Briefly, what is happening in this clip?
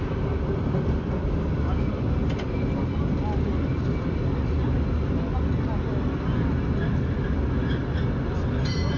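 Powell-Hyde cable car running along its rails, a steady low rumble heard from on board.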